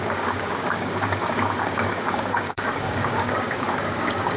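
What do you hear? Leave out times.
Sweetened water with whole spices boiling hard in an aluminium pot, a steady bubbling.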